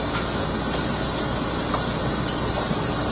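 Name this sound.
water tap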